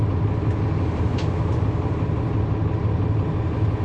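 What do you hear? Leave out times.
Cummins ISL9 diesel engine of a 2010 NABI 40-foot transit bus running steadily, heard from inside the rear of the cabin.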